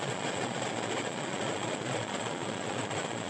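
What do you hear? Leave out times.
Floatplane engine and propeller running steadily in level flight, heard inside the cabin along with rushing air.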